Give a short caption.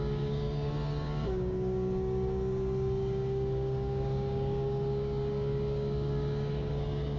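A performance car's engine driven hard on a track.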